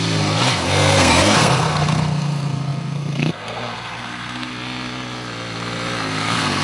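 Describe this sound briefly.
Off-road dirt bike engine revving hard under load on a steep climb.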